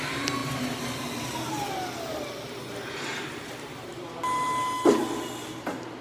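Electric drive motor of a Unicarriers OLP200 low-lift pallet truck whining, rising in pitch as it speeds up and then falling as it slows. About four and a half seconds in comes a short steady beep, then a sharp knock, the loudest sound, and a smaller click about a second later.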